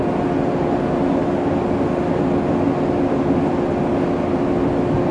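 JR West 223 series electric train standing at a station platform, its on-board equipment humming steadily on one even tone over a steady background noise.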